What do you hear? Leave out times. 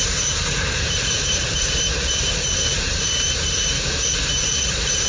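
High-speed air-turbine dental handpiece with a bur and water spray, a steady high-pitched whine over hiss as it cuts a crown preparation on a plastic typodont tooth.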